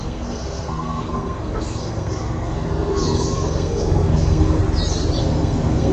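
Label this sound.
bird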